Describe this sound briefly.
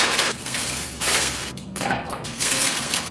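Kraft paper and cellophane flower wrapping crinkling and rustling in several stretches, mixed with short sharp snips and clicks as flower stems are cut with scissors.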